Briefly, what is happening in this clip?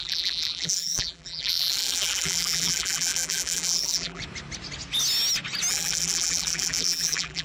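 Loud, dense chattering and chirping of many small songbirds, rapid high trills and twittering calls overlapping with short breaks. It is a bird-lure (pikat) recording, played to draw wild small birds in.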